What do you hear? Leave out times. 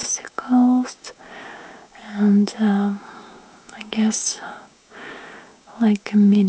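A woman's soft, whispery voice in short, separate utterances, with a few small clicks between them.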